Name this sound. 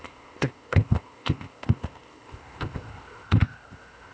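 computer keyboard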